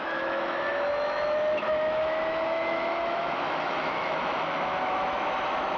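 Subaru Impreza WRC's turbocharged flat-four engine heard from inside the cabin, running hard under power with its pitch climbing slowly and steadily as the car accelerates.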